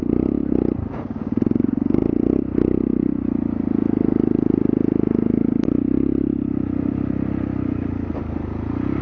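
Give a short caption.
Dirt bike engine running under varying throttle while riding a rough dirt trail, with knocks and rattles from the bike over the bumps.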